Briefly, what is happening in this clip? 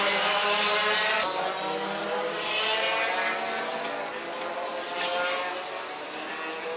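Several two-stroke Formula TKM kart engines revving, their pitch rising and falling again and again as the karts accelerate and lift off, several engines overlapping.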